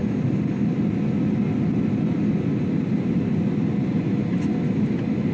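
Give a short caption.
Steady cabin noise of a jet airliner on final approach: low, even engine and airflow noise with a faint steady hum.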